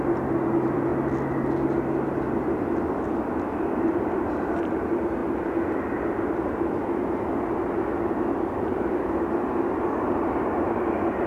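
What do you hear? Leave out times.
Jet airliner engines running.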